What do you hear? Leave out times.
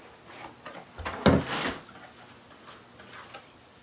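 Handling noises as a roll of ribbon is set aside.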